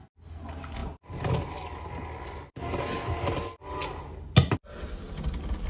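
Electric hand mixer running, its beaters working sugar and oil in a ceramic bowl, heard in short stretches broken by abrupt cuts. A sharp click about 4.3 seconds in.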